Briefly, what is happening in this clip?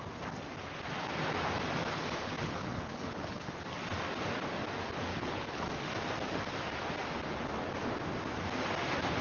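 Sea waves breaking and washing up a sandy beach.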